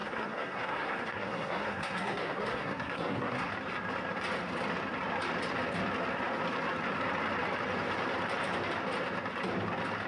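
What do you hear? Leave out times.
Heavy demolition machinery running with dense, irregular clattering and knocking.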